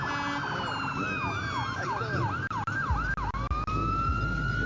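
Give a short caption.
Several vehicle sirens sounding together.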